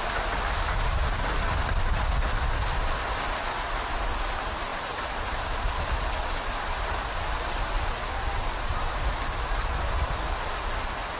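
Hail falling and striking the street and rooftops: a dense, steady hiss of countless small impacts, with a low rumble underneath.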